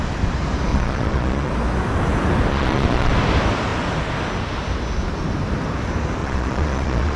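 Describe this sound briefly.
Wind buffeting the microphone over a steady rush of ocean surf.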